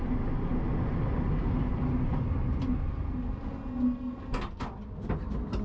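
Toyota Starlet KP61 race car's four-cylinder engine running slowly, heard from inside the stripped cabin, dying down about three and a half seconds in. Several sharp clicks and knocks follow near the end.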